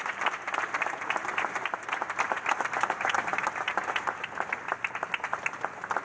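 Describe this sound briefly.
Audience applauding.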